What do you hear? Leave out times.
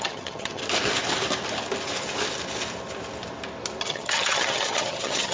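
Coarse bark-and-perlite orchid potting mix rustling and crunching as it is scooped by hand and worked into a plastic pot.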